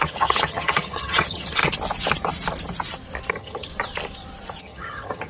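Garlic cloves being crushed with a stone roller on a flat grinding stone (sil-batta): irregular knocks and crunches of stone on stone. They stop about three seconds in, leaving it much quieter.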